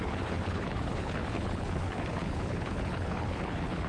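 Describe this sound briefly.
Quadcopter drone propellers whining, with several wavering pitches, while the drone descends.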